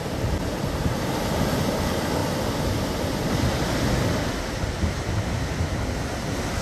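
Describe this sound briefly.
Rough sea waves breaking and washing in a steady roar, with strong wind rumbling on the microphone.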